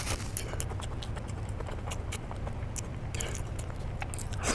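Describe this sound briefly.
Close-miked chewing of boiled eggs in masala gravy: soft, wet mouth sounds and small clicks, with several louder smacking bursts spread through, over a steady low hum.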